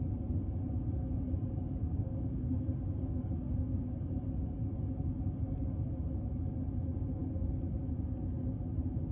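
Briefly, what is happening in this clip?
Airbus A380 cabin noise during descent: a steady rumble with a constant low hum, heard from a window seat inside the cabin.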